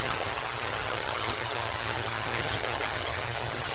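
Trophy Truck off-road race truck approaching on a dirt track: a low engine drone that grows slightly louder, under a steady hiss.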